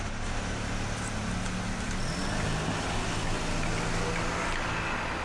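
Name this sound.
car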